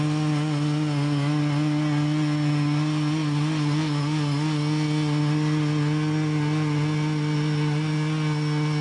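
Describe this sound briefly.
Small engine of a CY50 mini power tiller running fast and steady as its rotary tilling blades churn through weedy, rain-moistened soil.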